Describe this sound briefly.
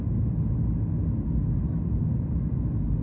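Steady airliner cabin noise: a constant low rumble of the engines and airflow, with a faint steady tone above it.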